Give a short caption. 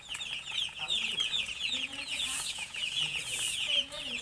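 A crowd of baby chicken chicks peeping without a break, dozens of short, high chirps overlapping.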